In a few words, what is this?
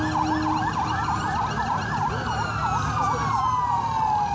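siren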